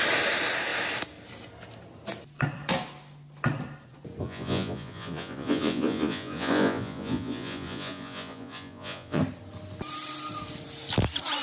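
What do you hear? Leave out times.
Gas torch flame hissing steadily as it heats the hub of a cast-iron engine pulley held in a gear puller, to free it from the shaft. Before it comes a quick run of sharp metallic knocks, and after it scattered metal clinks and knocks from tools.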